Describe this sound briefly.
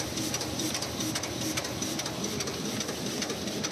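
JPM-WDC950/1200 die-cutting machine running: a steady mechanical clatter with rapid, even ticking as it cuts paper cup blanks.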